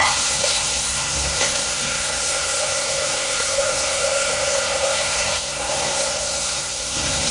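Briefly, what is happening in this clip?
Cold tap water running into a kitchen sink as freshly boiled naengmyeon noodles are rinsed to wash off their starch, with a few sharp clinks of cookware.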